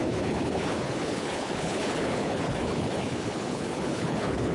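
Ocean surf: a steady wash of breaking waves, swelling slightly near the end.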